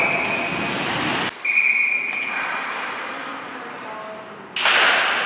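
A referee's whistle blown twice: a long shrill blast, then a short one, over rink noise. The sound drops out abruptly after the first blast, and loud crowd or rink noise comes back suddenly near the end.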